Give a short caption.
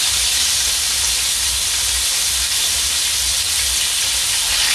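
Flour-battered tilapia pieces sizzling steadily as they shallow-fry in hot oil in a frying pan.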